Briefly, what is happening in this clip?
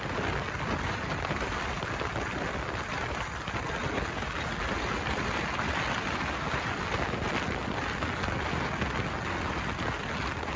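Amtrak Auto Train's bi-level passenger cars and auto-carrier cars rolling past close by, a steady, even rumble of wheels on rail.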